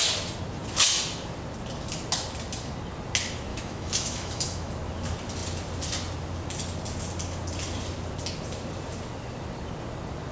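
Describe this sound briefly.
Tape being pulled off a roll in short, sharp pulls while taping over the tops of PVC sensor pipes.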